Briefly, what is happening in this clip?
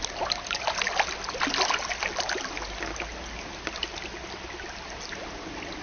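Shallow stream water flowing steadily, with several short pitched sounds and a few clicks heard over it.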